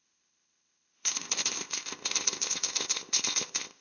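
Camera shutter firing in three quick bursts of rapid clicks, starting about a second in.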